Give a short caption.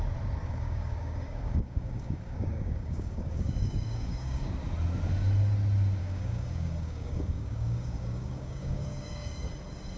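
Class 142 Pacer diesel railbus pulling away and moving off down the line.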